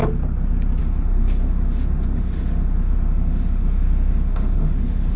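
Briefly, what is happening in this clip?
Boat engine idling steadily.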